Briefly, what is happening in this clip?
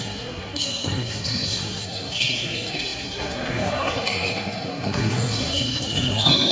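Basketball being dribbled on a hardwood gym floor during a game, with indistinct players' and spectators' voices echoing in a large hall and a few short high-pitched squeaks.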